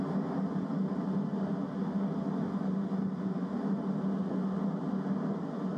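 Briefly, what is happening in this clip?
Boat's engine running steadily underway, a loud, even drone with a strong low hum.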